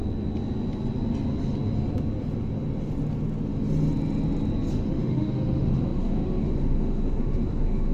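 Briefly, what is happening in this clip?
Trolleybus interior noise while riding: a steady rumble of the running gear and road, with a thin, high steady whine coming and going.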